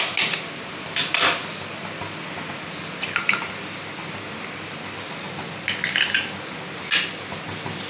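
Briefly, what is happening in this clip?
An egg being cracked on the rim of a bowl and broken open.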